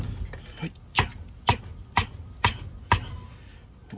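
Five sharp knocks at about two a second, each with a brief ring. They are blows struck to work a badly bent Mora knife loose from the wood it is stuck in on a chopping block.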